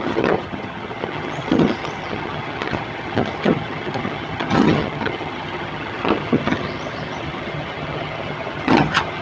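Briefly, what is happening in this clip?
Scattered plastic knocks and clicks, about nine in all and irregularly spaced, as the plastic back cover of an LED TV is handled and lifted off the set. A steady low hiss runs underneath.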